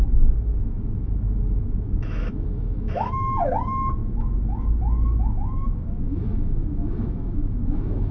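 Emergency vehicle sirens in a police and ambulance convoy: short rising chirps repeated about three times a second, broken about three seconds in by a brief horn blast and one siren tone that swoops down and back up, over the low rumble of the vehicle's engine. The chirps fade in the second half.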